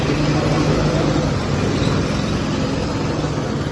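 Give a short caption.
Go-kart engines running on the track, swelling and fading several times as karts pass, with voices in the background.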